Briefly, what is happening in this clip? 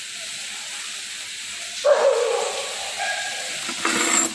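Steady background hiss.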